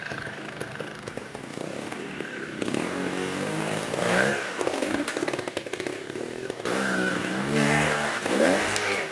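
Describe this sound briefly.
Trials motorcycle engine running as the bike is ridden over dirt mounds.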